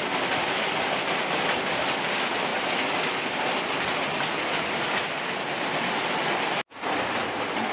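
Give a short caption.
Heavy rain on a corrugated metal roof overhead.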